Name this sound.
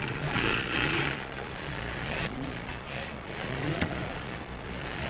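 sewing machine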